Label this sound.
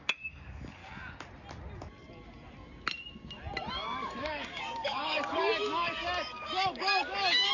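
baseball bat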